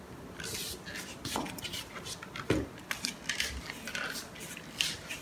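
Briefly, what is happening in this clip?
Cats licking at a Ciao Churu lickable-treat packet.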